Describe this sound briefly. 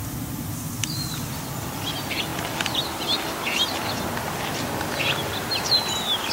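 Small songbirds chirping.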